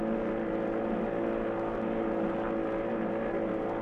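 Small open boat's motor running steadily under way, one constant engine note that does not change in speed.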